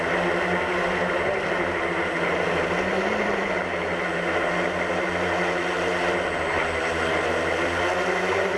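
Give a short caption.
DJI Phantom quadcopter's four electric motors and propellers buzzing steadily, heard close up from the camera the drone carries.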